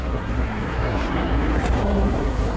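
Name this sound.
wind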